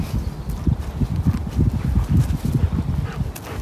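A pony pulling hay from a hay rack and chewing it. Faint, irregular soft thuds and crackling.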